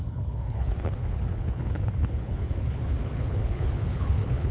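Wind rumbling on the microphone over a steady outdoor din, with a few faint pops of fireworks.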